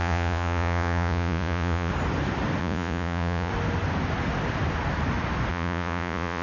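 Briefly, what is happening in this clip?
City street traffic: cars driving past on a wide road, a steady wash of tyre and engine noise.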